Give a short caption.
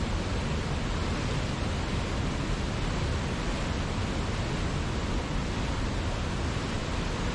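Rushing water of a whitewater river pouring over rocks, a steady full noise with a deep low rumble.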